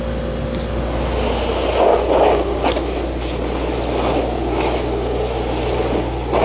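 Felt-tip marker being drawn around a seat template on a slab of foam: a scratchy rasping with a few sharper scrapes, starting about a second in.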